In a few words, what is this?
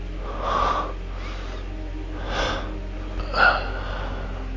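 breathing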